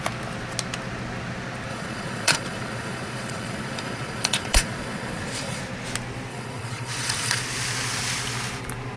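Scattered clicks and knocks of die-cast metal toy cars being picked up and set down by hand, the loudest a sharp click about four and a half seconds in, with a brief rustle near the end, over a steady low hum.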